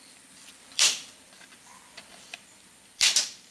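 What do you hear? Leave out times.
Wooden ice-cream sticks being snipped through with a hand cutter.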